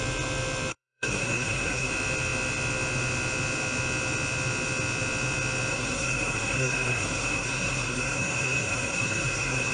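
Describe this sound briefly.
Small electric pump unit running steadily to circulate water through an ultrasonic test tank, a constant hum with a high whine on top.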